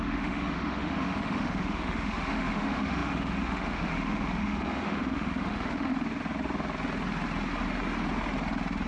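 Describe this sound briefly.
Bell Boeing CV-22 Osprey tiltrotor flying low in helicopter mode, nacelles tilted up: a steady, loud drone of its two large proprotors and twin Rolls-Royce AE 1107C turboshaft engines.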